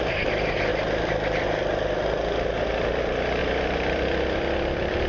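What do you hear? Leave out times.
Kart engine heard onboard at racing speed.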